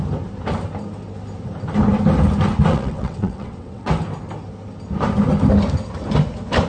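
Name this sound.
toy excavator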